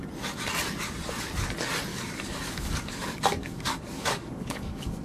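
Ridgid handheld tubing cutter being turned around a thick black plastic drain tailpiece, its blade scraping faintly as it scores the pipe, with a few light clicks about halfway through.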